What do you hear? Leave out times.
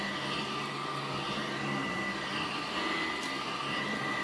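Sanitaire SC886 commercial upright vacuum running steadily while it is pushed over carpet, its motor hum shifting in pitch and strength with each push and pull stroke. Scattered faint ticks are heard as dirt and grit are picked up.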